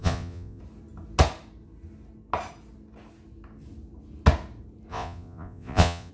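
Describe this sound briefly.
Kitchen knife knocking on a cutting board as ingredients are cut up.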